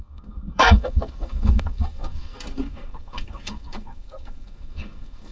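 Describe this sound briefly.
Chickens clucking, mixed with close knocks and rustling.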